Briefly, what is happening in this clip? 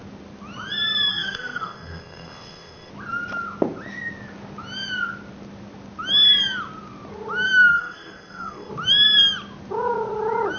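Very young kittens mewing.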